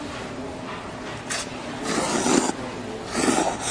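A person slurping thin wheat noodles in quick bursts, a short one about one and a half seconds in and two longer, louder slurps around halfway and near the end.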